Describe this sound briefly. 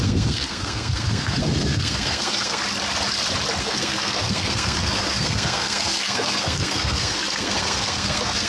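Steady splashing of front-crawl swimming strokes in a pool.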